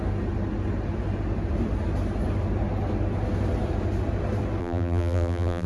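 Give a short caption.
Scania K230UB single-deck city bus under way, heard from inside the cabin: its five-cylinder diesel engine running steadily under a low hum, with tyre and road noise.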